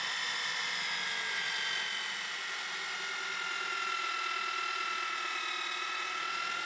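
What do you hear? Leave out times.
Electric drill with a hole saw cutting through a plastic pipe.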